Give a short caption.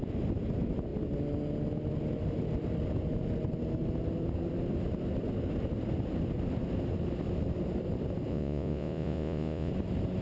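Honda CBR1000RR sportbike's inline-four engine cruising at a steady, easy pace, its pitch drifting gently up and down. Heavy wind rush on the microphone runs under it throughout.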